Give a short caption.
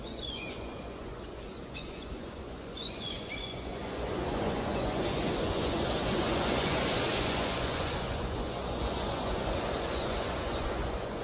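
Ocean surf: waves washing in and drawing back.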